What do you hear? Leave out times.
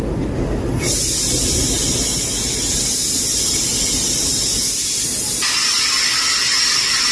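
Compressed air hissing loudly from the air brake connection between a diesel locomotive and a coach, with a steady high whistle.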